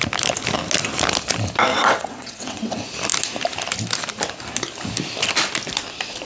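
Plastic ice cream wrapper crinkling and rustling in irregular crackles as it is handled and opened.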